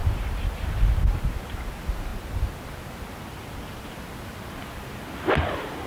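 Nine iron striking a golf ball: a single sharp click about five and a half seconds in, cleanly struck. A low rumble runs through the first few seconds before it.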